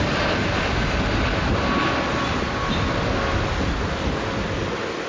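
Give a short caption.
Boeing 787 jet engines at takeoff thrust as the airliner climbs away: a loud, steady jet roar with faint tones sliding slowly lower.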